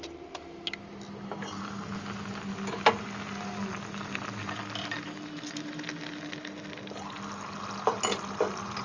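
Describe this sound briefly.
Beef curry bubbling and simmering in a clay handi pot over a steady low hum, with a few sharp knocks of a wooden spoon against the pot.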